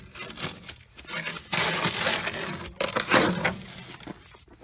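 Steel shovel scraping and scooping through gritty wet concrete mix, with clicks and two longer crunching scrapes in the middle.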